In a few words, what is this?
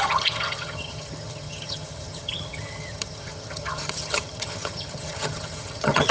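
pouring water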